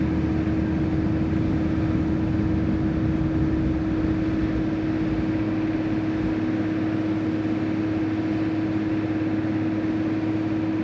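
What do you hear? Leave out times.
Avro Shackleton's Rolls-Royce Griffon piston engine being shut down.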